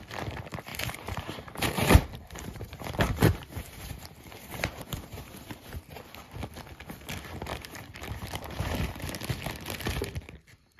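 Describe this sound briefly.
Brown paper mailing envelope crinkling and tearing as it is handled and opened by hand.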